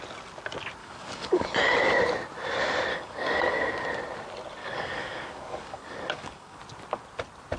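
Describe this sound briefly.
A bicycle pedal being threaded and tightened into the crank arm.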